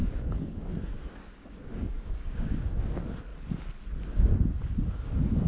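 Wind buffeting the microphone, an uneven low rumble that swells and dips.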